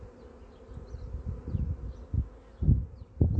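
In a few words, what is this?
bee swarm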